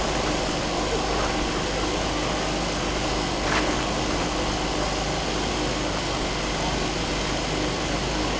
Athens, Acropolis - sand leveling
workers doing some work inside of Erechtheion - putting a patch of sand on the building floor and leveling it with a machine. (sony d50)